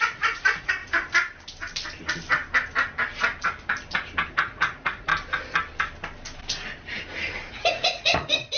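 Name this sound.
laughter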